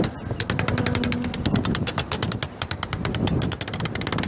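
A cordless drill's base knocking on the metal base flashing of a whirlybird roof vent to bend it down: a fast, even run of sharp knocks, about a dozen a second.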